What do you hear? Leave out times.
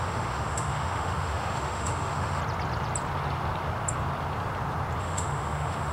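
Outdoor pond-side ambience.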